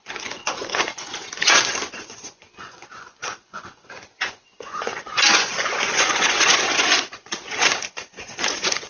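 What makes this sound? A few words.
tarp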